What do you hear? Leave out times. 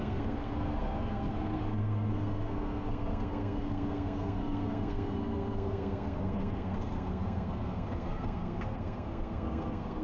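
Fendt 828 Vario tractor's six-cylinder diesel running under way, heard from inside the cab: a steady low drone with whines that slide up and down in pitch as speed changes.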